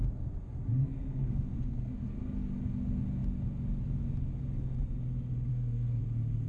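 Dodge Challenger Scat Pack's 6.4-litre HEMI V8 running while the car is driven, heard from the cabin as a steady low drone, with a brief rise in pitch about half a second in.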